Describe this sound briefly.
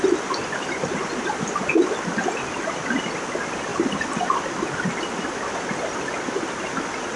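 Rocky mountain stream running over boulders and small cascades: a steady, soft rush of water with many small splashes throughout.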